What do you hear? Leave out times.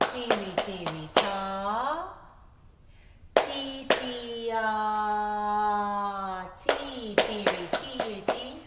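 A woman chanting rhythm syllables (ta, ti-ti) in time with claps, sounding out a written rhythm note by note.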